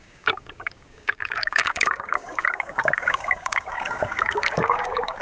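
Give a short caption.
Lake water splashing and bubbling around a GoPro held at water level beside a swimming German Shepherd.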